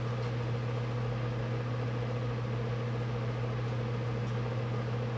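A steady low-pitched mechanical hum with a faint hiss behind it, coming in abruptly at the start and holding unchanged.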